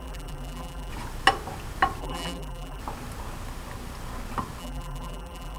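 Wooden spoon stirring raspberries and sugar in a small metal saucepan as the fruit cooks down to a mushy sauce, with a few sharp knocks of the spoon against the pot, the loudest about one and two seconds in. A steady soft hiss runs underneath.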